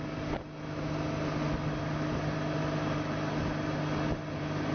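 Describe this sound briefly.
Small boat motor running at a steady, unchanging speed as the boat cruises, a constant-pitched drone over a broad hiss of wind and water.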